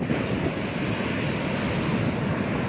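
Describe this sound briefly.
Heavy shore-break surf crashing and rushing, a dense roar of breaking whitewater with wind buffeting the microphone.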